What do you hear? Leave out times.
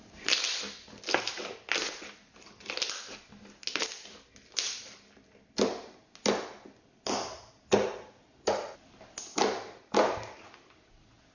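Purple glitter slime being squeezed and kneaded by hand.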